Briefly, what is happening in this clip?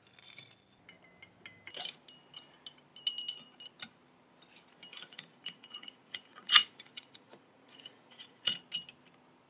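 Small steel parts of a Remington .22 pump-action rifle clicking and clinking against each other as they are fitted together by hand. The clicks are sparse, with a few brief ringing metallic clinks.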